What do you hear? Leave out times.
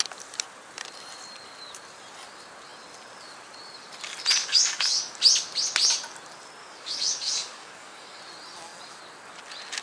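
Bursts of rustling and scratching as a bare branch is waved and dragged over dry leaves and wooden boards for a kitten to chase, with birds singing.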